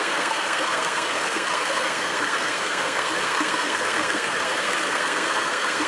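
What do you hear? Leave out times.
Small mountain creek running over rocks: a steady rush and babble of water that stays even throughout.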